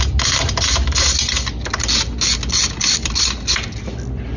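Hand ratchet wrench clicking as it is swung back and forth, loosening the fuel rail bolts on a Coyote V8's intake manifold. The clicking comes in quick strokes about four a second and stops near the end.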